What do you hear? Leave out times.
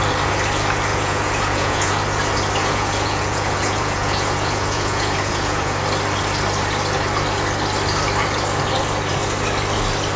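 Aquarium filter pump running steadily: a constant rush of moving water over a low electrical hum.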